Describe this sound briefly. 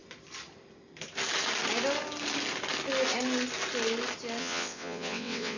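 Plastic packaging crinkling and rustling in long stretches as a bag of dried pasta is handled and opened by hand.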